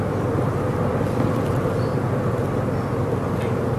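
A steady, unchanging low hum with a faint buzzing tone in it, no speech.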